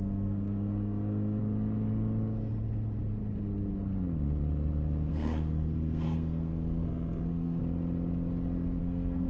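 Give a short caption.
Saab 9-5 Aero's turbocharged 2.3-litre four-cylinder running steadily, heard from inside the cabin on a downhill run.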